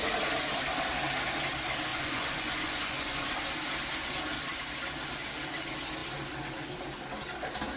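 Loud rushing water that starts abruptly and slowly fades, with a few crackles near the end.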